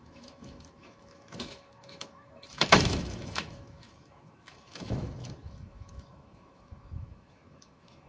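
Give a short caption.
Scrapes and knocks from boards and roofing sheets being shifted on a canopy roof.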